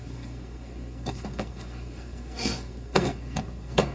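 A few faint, short clicks and taps of an aluminium stovetop espresso pot being handled and set on a glass-top electric stove, with a soft rustle past the middle, over a low steady hum.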